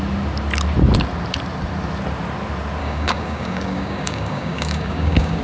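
Close-up chewing and biting into a burger, with scattered wet mouth clicks and lip smacks. A low steady hum runs underneath.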